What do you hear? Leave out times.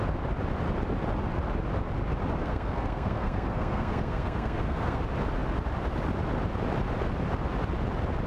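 Steady wind buffeting on a vehicle-mounted GoPro's microphone while driving, a constant low rumble of wind and road noise.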